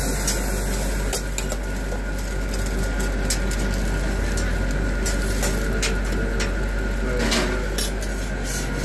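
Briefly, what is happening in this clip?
Steady low background hum of a busy food stall, with a few sharp clicks of steel tongs against stainless-steel food trays.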